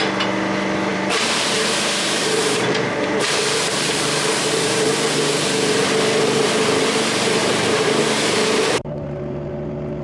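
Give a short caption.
Pressure washer running with its long lance blasting a water jet against a steam boiler's tube plate to knock off scale: a loud hiss of spray over a steady machine hum.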